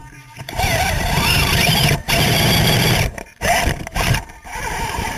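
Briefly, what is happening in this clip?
Twin electric motors and geared drivetrain of a 2.2 scale RC rock crawler whining under load, heard very close from a camera on the chassis. The sound starts and stops repeatedly.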